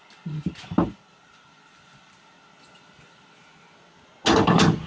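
Iron wok knocking and clattering against the gas stove's burner grate as it is shifted: two short knocks about a second in, then a louder clatter of several knocks near the end.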